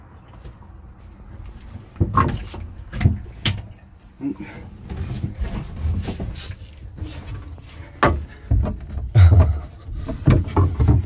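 Irregular knocks and thumps of a person shifting about inside a small wooden mini boat, a few early on and a cluster in the last few seconds.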